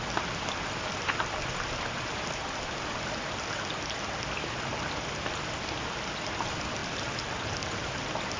Pothières, France - Rain
In the small and almost abandoned Pothières village, rain is persistently falling. Waiting in a bus stop shanty, we are waiting the rain decreases.
31 July 2017, 14:00